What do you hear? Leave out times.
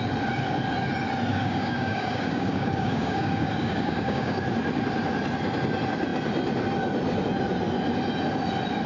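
Freight train of empty intermodal well cars rolling past at speed: a steady, unbroken rumble of steel wheels on rail, with a constant high ringing tone held over it.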